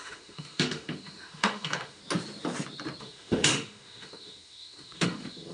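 Irregular knocks and clatters of car interior parts and hardware being handled, about ten separate hits, the loudest a little after three and a half seconds in.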